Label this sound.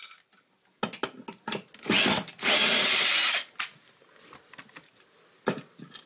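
power drill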